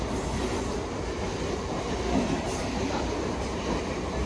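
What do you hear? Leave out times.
Mumbai suburban electric local train running on the rails, heard from its open doorway: steady wheel-and-rail running noise with wind, and other trains passing on the next track.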